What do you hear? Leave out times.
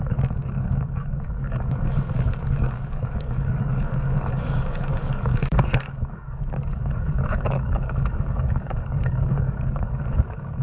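Mountain bike riding fast over a dirt forest singletrack, heard from an action camera riding along: a steady low rumble of tyres and wind, with frequent sharp rattles and knocks as the bike goes over bumps and roots.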